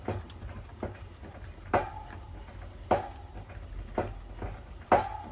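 Guinea pig chewing hay: crisp crunching clicks at an uneven pace, about one or two a second. A few of the clicks are sharper and leave a short ringing note behind them.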